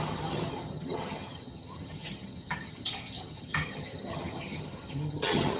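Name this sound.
knocks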